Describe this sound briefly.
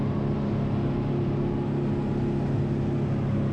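Motor boat engine running steadily at speed, with water rushing and splashing along the hull.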